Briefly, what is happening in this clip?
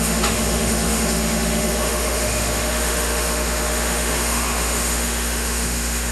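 CNC-converted Grizzly G0704 benchtop mill cutting a metal part with an end mill: the belt-driven three-phase spindle runs steadily with a low hum over a hiss, and stepper-motor tones start and stop as the axes move.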